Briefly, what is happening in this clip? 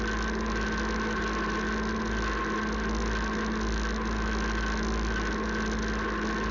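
Kubota tractor's diesel engine running steadily under load while towing a chain harrow, with a steady whine over the engine note.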